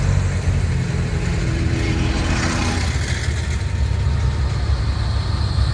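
Large farm tractor diesel engines running close by as tractors drive past in a line: a loud, steady, low rumble.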